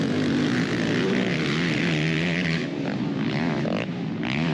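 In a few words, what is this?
ATV engine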